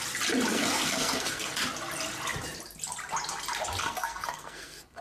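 Cold water splashed onto the face over a bathroom sink, a rinse after shaving, with running and splashing water. The splashing eases off about three seconds in, leaving a few drips and small knocks.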